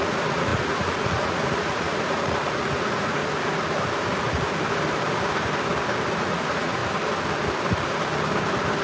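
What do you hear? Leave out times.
Steady room noise: an even hiss with a faint humming tone, unchanging throughout.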